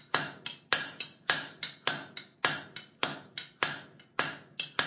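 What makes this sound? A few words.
blacksmith hammer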